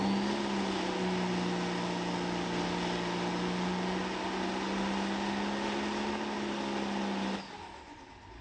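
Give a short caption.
Turbocharged pulling-tractor engine on a dyno: it runs at a low steady pitch.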